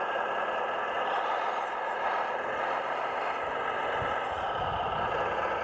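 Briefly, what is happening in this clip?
Radio-controlled scale construction machines running, with a steady diesel engine sound from their sound modules.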